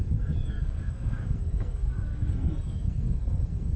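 Wind rumbling on the microphone, with a bird calling a quick run of four short notes about a second in and a few fainter calls later.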